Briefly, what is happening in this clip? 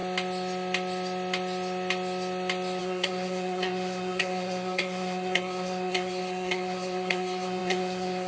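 Bucket milking machine at work.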